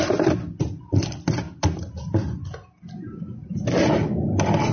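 Hands working slime and clay: a run of sharp clicks and small cracks, several a second, then a brief lull and a denser rustling stretch about four seconds in.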